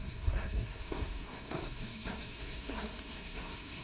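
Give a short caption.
Steady, high-pitched chorus of insects in the surrounding trees.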